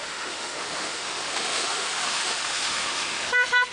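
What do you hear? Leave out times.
A Nissan Navara pickup driving past on a muddy dirt track, its running noise swelling as it comes close.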